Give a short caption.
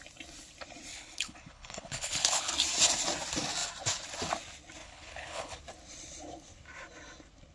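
Close-up chewing of a mouthful of pizza.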